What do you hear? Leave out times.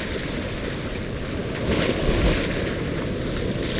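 Ocean surf washing up a sandy beach, with steady wind buffeting the microphone and a few brief louder surges.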